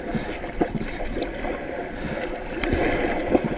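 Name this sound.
water splashing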